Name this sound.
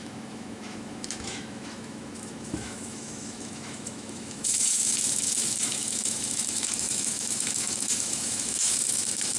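frying sausages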